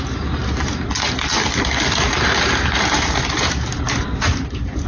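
Tissue paper and plastic packing wrap crinkling as it is handled and pulled open by hand: a run of irregular rustles and crackles, busiest in the middle.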